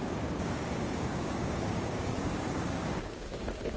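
Steady rushing noise of a heavy rainstorm over a flooded road. About three seconds in, it changes to rain pattering down, with many separate drops.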